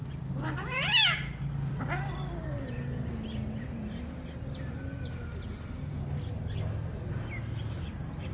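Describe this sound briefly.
Cats yowling and meowing while play-fighting: a handful of drawn-out calls that waver up and down in pitch.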